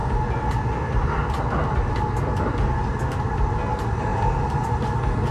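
Running noise inside an E235-series electric train at speed: a steady low rumble of wheels on rail with a faint steady hum and scattered light clicks.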